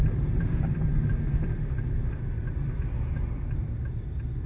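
Car interior while driving: a steady low rumble of engine and tyre noise, with the turn signal ticking evenly and faintly, about two or three ticks a second, ahead of a right turn.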